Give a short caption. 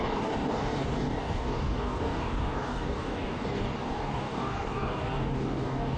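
Electric skateboard ride in traffic.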